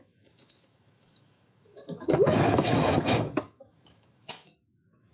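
Trading cards being handled: a dense rustling, scraping noise lasting about a second and a half, starting about one and a half seconds in, then a single sharp click a little later.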